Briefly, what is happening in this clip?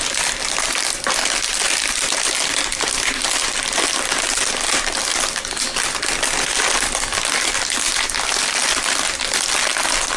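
Plastic wrapper of a cheese-cracker packet crinkling as it is handled and turned over.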